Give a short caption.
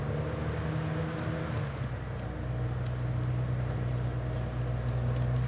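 Forestry harvester's diesel engine running as the machine drives through deep mud on chain-tracked bogie wheels.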